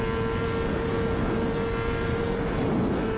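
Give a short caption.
BMW S1000RR inline-four engine at speed, heard from the rider's seat over continuous wind rush.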